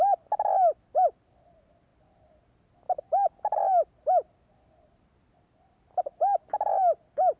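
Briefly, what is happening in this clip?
Spotted dove cooing.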